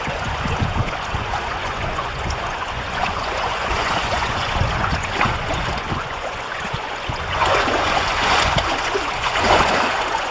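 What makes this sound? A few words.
water splashing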